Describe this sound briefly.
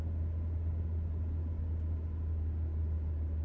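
Car driving at steady road speed: a constant low rumble of tyres and engine, unchanging in pitch.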